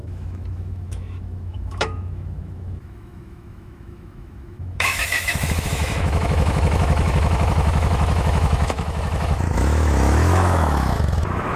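Yamaha XT660Z Ténéré's single-cylinder engine running: a quieter low hum at first, then much louder from about five seconds in with a fast, even pulsing beat, and revs rising and falling near the end.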